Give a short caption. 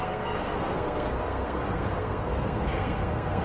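Car being driven: steady engine and road noise heard inside the closed cabin.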